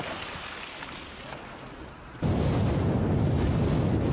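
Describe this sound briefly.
A rushing hiss of a mudslide fades.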